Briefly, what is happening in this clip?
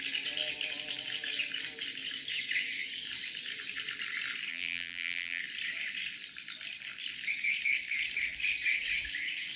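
Dense, steady high-pitched chirping and twittering of small animals, a massed evening chorus that does not let up. Faint lower-pitched calls rise through it a few times.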